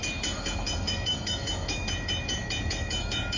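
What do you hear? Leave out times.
Diesel locomotive rumbling low as it approaches.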